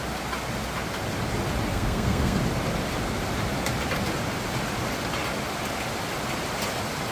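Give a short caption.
Steady rain falling, an even hiss with occasional sharp ticks.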